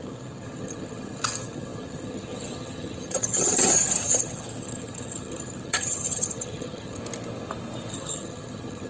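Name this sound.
spoon and cup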